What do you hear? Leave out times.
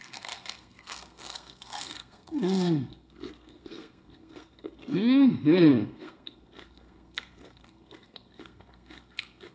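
Close-miked chewing and crunching of a fried lumpia (Filipino egg roll) wrapped in lettuce, as a run of small crisp clicks.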